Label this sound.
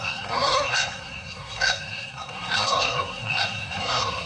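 geese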